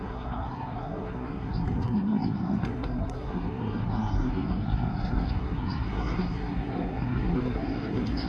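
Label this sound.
engine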